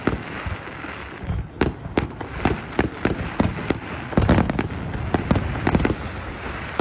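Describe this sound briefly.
Aerial fireworks display.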